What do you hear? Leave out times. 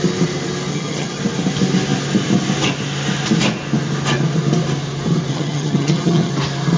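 GWR Modified Hall 4-6-0 steam locomotive No. 7903 Foremarke Hall letting off a steady hiss of steam.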